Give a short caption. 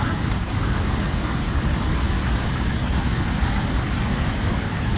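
Steady high-pitched chorus of crickets.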